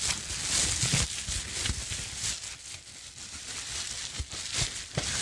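Plastic packaging and bubble wrap crinkling and rustling in uneven bursts as kit parts are handled and unwrapped. There are a few light knocks near the end.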